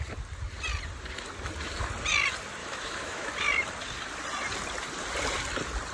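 Low wind rumble on the microphone aboard a small open boat on the water, with a few short high chirps scattered through.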